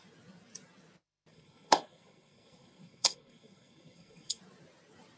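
A few sharp knocks and clicks, roughly a second apart, the first the loudest, as masking tape and wooden boards are handled on a table.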